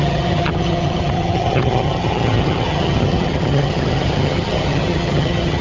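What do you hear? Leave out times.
Yamaha YZF-R6's inline-four engine running at a steady cruise, its pitch drifting gently up and down with small throttle changes, over a steady rush of wind.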